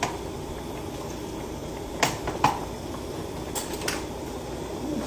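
Thick creamy mushroom sauce simmering in a skillet, with a handful of sharp pops as bubbles burst over a steady low background noise: two close together a little over two seconds in, two more around four seconds, and single ones near the start and near the end.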